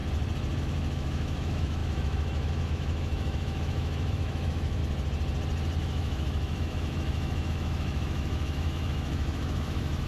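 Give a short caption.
Robinson R44 helicopter in flight, heard from inside the cabin: the steady, loud drone of its piston engine and rotor, holding an even pitch throughout.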